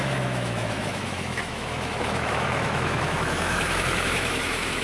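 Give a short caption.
A heavy road vehicle passes close.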